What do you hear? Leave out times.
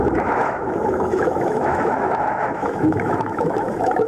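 Steady muffled underwater noise of water and rising air bubbles from divers breathing through surface-supplied hookah air hoses, heard through an underwater camera.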